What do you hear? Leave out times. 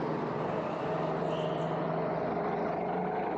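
Go-kart engine running, its pitch rising and falling.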